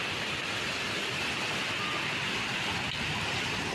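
Steady, even hiss of rain falling on trees and the ground, with one faint click about three seconds in.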